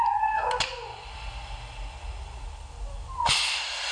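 A short falling squeal and a click, then, about three and a half seconds in, a click and a loud steady rush of compressed air from a pneumatic sealant gun.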